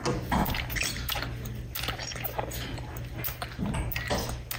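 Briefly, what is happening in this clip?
Spider monkey sucking on a baby bottle's nipple.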